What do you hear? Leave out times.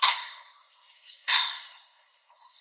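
Pheasant calling.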